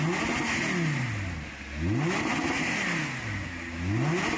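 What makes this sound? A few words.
car engine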